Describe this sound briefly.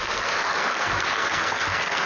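Lecture audience applauding steadily after the speaker's closing thanks.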